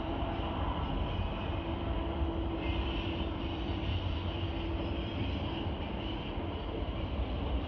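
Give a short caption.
A double-stack container freight train rolls past at close range with a steady, loud rumble of wheels on rail.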